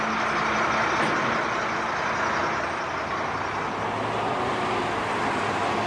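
Freightliner fire truck's diesel engine running steadily with a low hum as the truck drives off.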